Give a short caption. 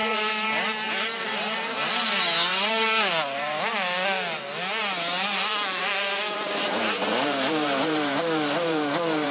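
Several youth motocross bikes' engines revving up and down, overlapping. The pitch rises and falls over and over as the riders open and close the throttle through the corners and straights.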